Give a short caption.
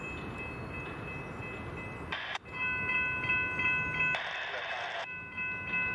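Railroad grade-crossing warning bell ringing as the crossing activates for an approaching train.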